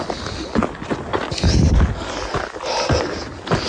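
Footsteps of a hiker walking on a dirt and rock trail, a steady step about every half second, with a louder thump about two seconds in.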